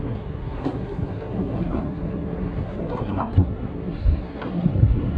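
Wind buffeting the microphone: a steady low rumble and hiss, with a few faint clicks.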